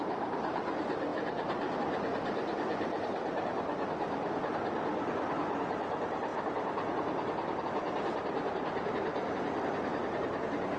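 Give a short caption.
Steam-hauled train of heritage passenger cars pulling out, its wheels clattering steadily over the rails.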